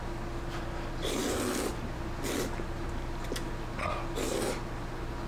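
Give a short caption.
A person slurping ramen noodles with chopsticks: about seven short slurps.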